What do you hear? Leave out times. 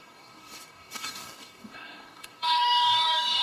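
Fisher F19 metal detector sounding its target tone, signalling buried metal.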